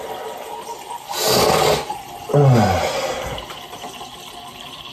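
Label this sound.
water tap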